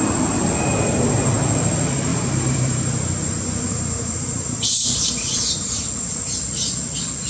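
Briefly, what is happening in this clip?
Steady high-pitched drone of insects (crickets or cicadas) over a low background hum.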